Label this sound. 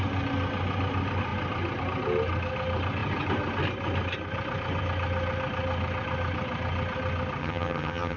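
excavator engine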